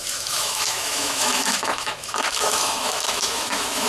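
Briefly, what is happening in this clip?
Thin sheet material being handled, crinkling and crackling irregularly.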